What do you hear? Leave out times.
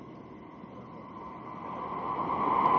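Running noise heard inside the cabin of a Thunderbird limited express electric train at speed: a steady rumble with a faint hum and an occasional knock from the track.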